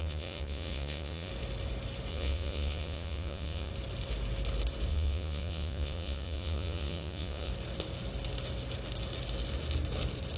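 Stick-welding arc: a 1/8-inch 7018 electrode burning at 127 amps, crackling and sizzling steadily as a fillet weld is run, with a steady low hum underneath.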